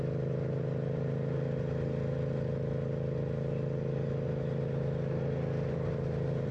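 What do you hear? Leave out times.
Yamaha MT-07's parallel-twin engine running at a steady cruise, its note holding one pitch.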